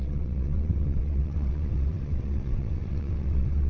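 Car driving along a paved road, heard from inside the cabin: a steady low rumble of engine and tyre noise.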